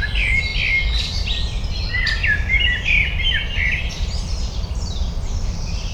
21:01 Berlin, Königsheide, Teich - pond ambience